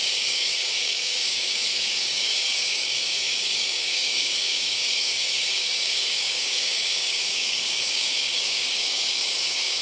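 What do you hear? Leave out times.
A loud, steady high hiss with no change all through. Underneath it.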